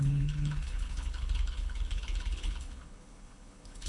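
Soft computer-keyboard typing and clicks, faint, with a low hummed 'hmm' from a man's voice trailing off about half a second in.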